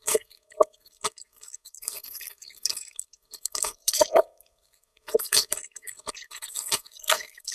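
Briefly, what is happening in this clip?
Irregular short clicks, taps and rustles.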